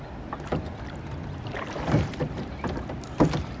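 Oars of a small rowing boat being worked through the water, a series of irregular splashes and knocks over a steady low background, loudest about two seconds in and again near the end.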